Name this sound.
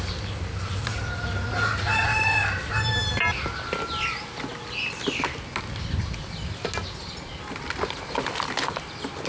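rooster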